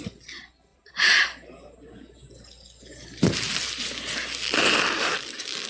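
Close-up handling noise at a desk microphone: short breathy rustles and one sharp thump on the microphone about three seconds in.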